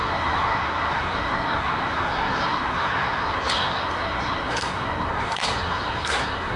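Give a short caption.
Outdoor ambience: a steady hiss with scattered short, high chirps.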